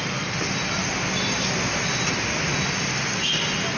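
Street traffic: cars driving slowly past close by, a steady low engine and tyre rumble. A brief high-pitched beep sounds near the end.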